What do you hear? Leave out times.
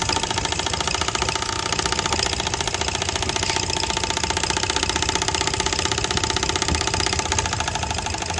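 Mamod toy steam roller's small steam engine running steadily, with rapid, even exhaust beats. Its crank runs in bronze bearings fitted in place of worn ones.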